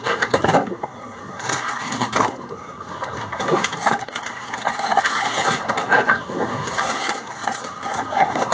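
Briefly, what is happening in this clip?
Reverse vending machine for deposit bottles running, its roller conveyor taking in plastic bottles while they are crushed and compacted inside, heard as irregular crackling and crunching of plastic over a steady motor whine.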